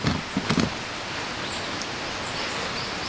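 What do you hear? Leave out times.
Woodland ambience: a steady hiss of background noise with small birds repeatedly giving short, high chirps. A few light clicks and knocks of bowls and chopsticks come through.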